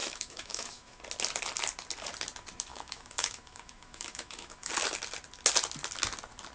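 Plastic sweet packet crinkling in irregular bursts as it is handled and opened, loudest around four and a half seconds in.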